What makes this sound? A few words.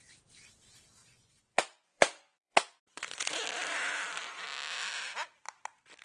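bonsai wire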